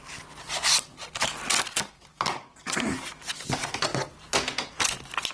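Clear plastic packaging tray of a phone case being handled and pulled apart, with irregular crackling, clicks and rustles as the case comes out of it.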